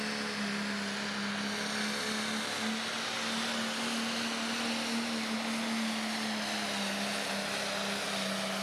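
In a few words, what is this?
tractor engine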